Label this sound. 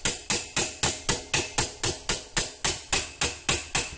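hammer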